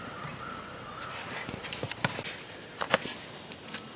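Scattered sharp snaps and cracks of dry wood: a handful at irregular intervals, a couple close together about three seconds in, over faint outdoor background.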